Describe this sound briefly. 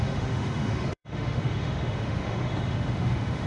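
Steady roadside traffic noise.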